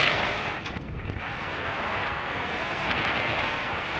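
Wind rushing over the microphone of a camera mounted on a hang glider in flight, a loud steady roar of airflow that cuts in suddenly just after the start.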